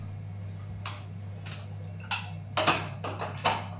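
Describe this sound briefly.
Dishes and cutlery clinking and clattering as a dishwasher's racks are unloaded.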